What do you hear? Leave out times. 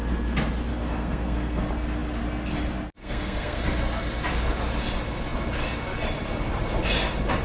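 Vande Bharat Express electric train pulling out of the station, heard from inside the coach: a steady low rumble with wheel and track noise and scattered clicks. It grows slowly louder as the train gathers speed.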